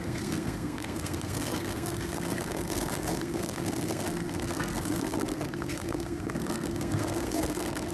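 Supermarket ambience: a steady hum with scattered light crinkling and clicking.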